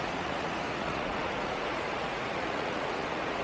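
Mountain river rapids rushing over boulders: a steady, even rush of white water.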